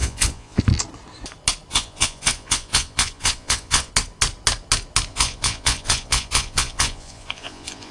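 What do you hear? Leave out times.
Brass hammer tapping a pin out of a SIG P320 fire control unit's housing.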